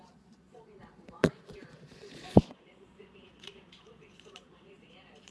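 Handling noise as the phone is picked up and moved: two sharp knocks about a second apart, the second the louder, with a brief rustle just before it.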